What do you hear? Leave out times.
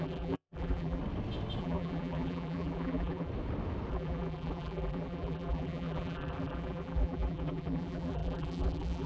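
Heavy wind buffeting the microphone while riding, with a vehicle running steadily underneath, typical of on-bike footage from a classic Vespa Super scooter.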